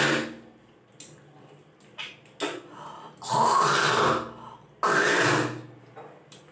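A woman hawking loudly from her throat with harsh retching, vomiting-like noises: three outbursts of about a second each, one at the start and two close together past the middle, with short spitting sounds between.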